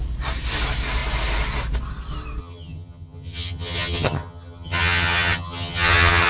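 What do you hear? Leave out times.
A rubber balloon being blown up by mouth: several long puffs of breath blown into it, with short pauses between them.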